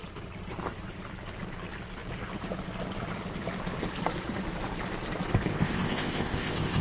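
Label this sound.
stream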